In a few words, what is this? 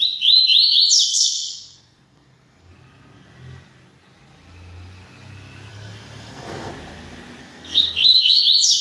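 seedeater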